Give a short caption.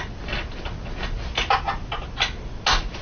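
Light, irregular clicks and taps of a hand tool and metal hardware as screws and attachment brackets are fitted to a wooden crib side by hand.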